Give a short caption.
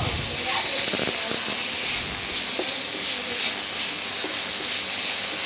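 Chopped onions and ginger-garlic paste sizzling in oil in a non-stick frying pan while a wooden spatula stirs them, with a steady hiss and scattered scrapes of the spatula against the pan.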